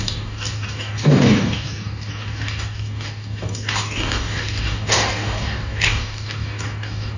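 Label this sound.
eating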